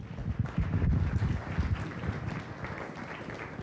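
An audience in a lecture hall applauding with a steady patter of clapping.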